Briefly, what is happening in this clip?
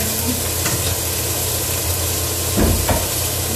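Garlic and ginger sizzling steadily in hot olive oil in a frying pan, with a few sharp knocks and clicks of a utensil now and then.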